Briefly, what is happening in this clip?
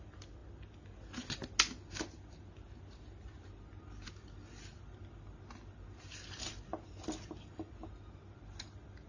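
Plastic pry tool working around the plastic midframe of an Asus Zenfone Go X014D phone: scattered sharp clicks and snaps as the tool and the frame's clips are worked, with light handling noise between them.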